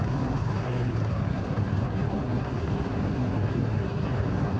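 Pickup truck engine idling steadily, a constant low hum.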